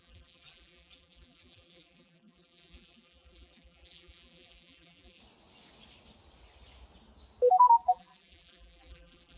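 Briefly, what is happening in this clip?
Woodland ambience.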